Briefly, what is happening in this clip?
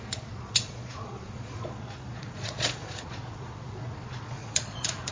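Scattered small metallic clicks and taps of a bolt, spacer collar and bracket being handled and fitted while mounting a heated-grip controller on a motorcycle handlebar.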